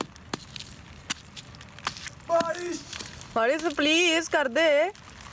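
Dry clods of soil crushed and crumbled by hand, giving scattered sharp crackles over the steady hiss of rain. About two and a half seconds in, a voice wavering up and down in pitch rises over it and is the loudest sound.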